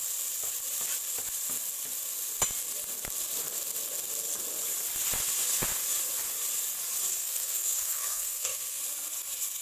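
Diced tomatoes, garlic and lemongrass sizzling in hot oil in a stainless steel pot, stirred with a metal ladle that knocks against the pot a few times, loudest about two and a half seconds in.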